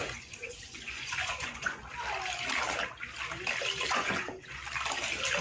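Laundry being washed by hand in a plastic basin of water: irregular sloshing and splashing as a dark garment is scrubbed and wrung out, water pouring back into the basin.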